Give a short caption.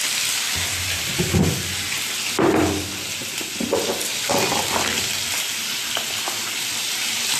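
Peeled hard-boiled eggs frying in hot oil in an iron kadai, a steady sizzle throughout. Several sharp knocks against the pan break in.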